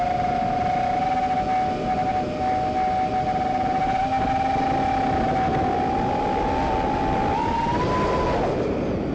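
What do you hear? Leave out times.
FPV racing quadcopter's four T-Motor F40 II 2400 kV brushless motors and props whining, heard from the onboard camera.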